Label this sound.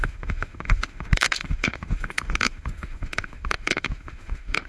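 camera mount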